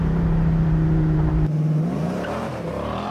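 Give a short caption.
A classic muscle car's engine heard from inside the cabin under hard acceleration. The revs climb and drop back several times as it pulls through the gears.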